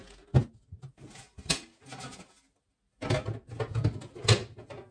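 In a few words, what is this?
electric screwdriver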